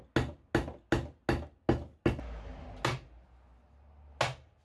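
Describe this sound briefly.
New wooden axe handle being knocked end-down against a wooden stump block to drive the axe head onto it.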